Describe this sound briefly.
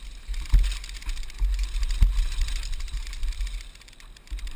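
Wind buffeting a handlebar-mounted camera on a mountain bike riding down a dirt trail, a heavy rumble that surges and fades, with knocks and rattles from the bike going over bumps and tyre noise on the dirt.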